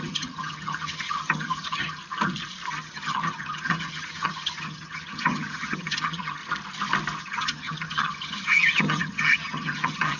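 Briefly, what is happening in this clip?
Water rushing and splashing along the hull of a six-person outrigger canoe under way, with paddle blades dipping and pulling through the water on the crew's strokes.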